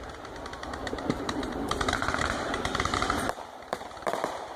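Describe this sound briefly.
Fireworks display: fanning cakes and aerial shells going off in a rapid, irregular string of sharp pops and bangs.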